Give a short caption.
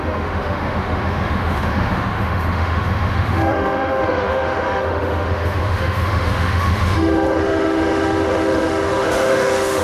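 CSX freight train's diesel locomotive horn sounding three long blasts at a grade crossing, the last two nearly run together, over the low rumble of the locomotives.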